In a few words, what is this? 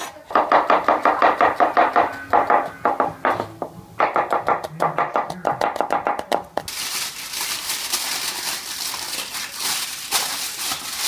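knife chopping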